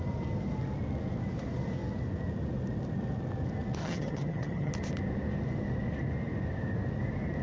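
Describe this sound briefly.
Local electric train heard from inside the passenger car, running at reduced speed under a strong-wind restriction: a steady rumble throughout.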